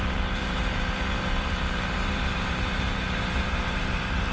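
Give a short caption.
Kolb FireFly ultralight's engine running steadily in flight: a constant drone that holds the same pitch throughout.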